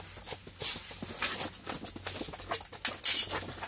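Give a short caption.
Scattered rustling and light knocks of people moving about inside an ice-fishing tent.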